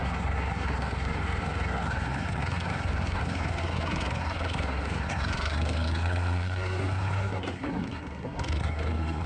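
Sonalika DI 50 tractor's diesel engine running steadily while pulling a loaded soil trailer. Its low note drops away briefly about seven and a half seconds in, then comes back.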